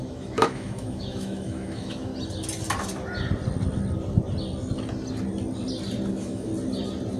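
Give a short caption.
Metal dishes and pots clinking a few times as they are washed by hand.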